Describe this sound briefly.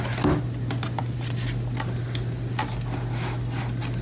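Paper sticker-book pages being flipped and handled.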